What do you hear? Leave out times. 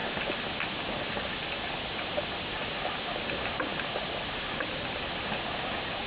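Underwater ambient noise.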